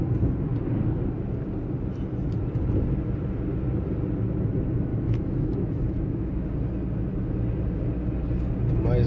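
Steady low drone of a vehicle's engine and tyres, heard from inside the cabin while driving at an even speed.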